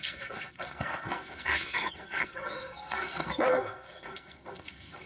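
Saint Bernard giving one loud bark a little under three and a half seconds in, with softer short sounds before it.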